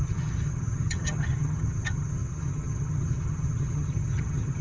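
A steady low rumble, with a thin high steady whine above it. A few light metallic clicks about one and two seconds in come from a new brake caliper and its bolts being handled.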